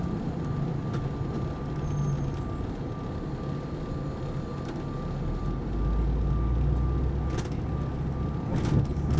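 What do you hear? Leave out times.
Inside a Neoplan AN459 articulated transit bus under way: steady engine and road rumble with a thin constant whine.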